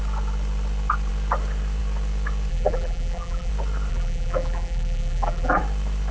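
Footsteps coming down concrete steps: a few faint, irregular taps and scuffs over a steady low hum.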